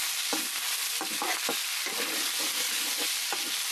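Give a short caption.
Food sizzling loudly in hot oil in a pan while it is stirred, with irregular scraping strokes of the spoon against the pan.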